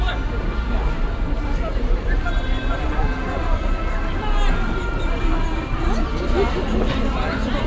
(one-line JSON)
{"title": "cologne, neumarkt, weihnachtsmarkt, heitschi bumm beitschi", "date": "2008-12-23 17:07:00", "description": "weihnachtsmarkt ambience mit hängenbleibender loop beschallung. geräusche von ständen und zubereitungsautomaten, einem karussel und stimmen, nachmittags\nsoundmap nrw - weihnachts special - der ganz normale wahnsinn\nsocial ambiences/ listen to the people - in & outdoor nearfield recordings", "latitude": "50.94", "longitude": "6.95", "altitude": "55", "timezone": "Europe/Berlin"}